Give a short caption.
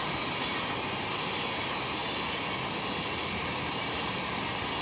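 Freight train tank cars rolling past, a steady loud rumble and clatter of steel wheels on the rails.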